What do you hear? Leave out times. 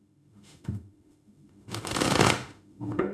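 A deck of tarot cards being shuffled by hand.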